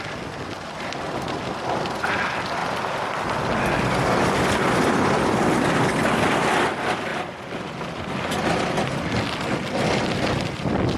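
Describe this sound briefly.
Wind buffeting the microphone of a handlebar-mounted 360 camera, with tyres rolling and rattling over a gravel road, during a fast downhill on a cyclocross bike.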